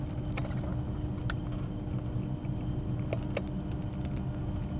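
A handful of light clicks and taps from a small screwdriver and small parts being worked on the rear of a Pentax 645 lens during reassembly, two of them close together past the middle, over a low steady hum.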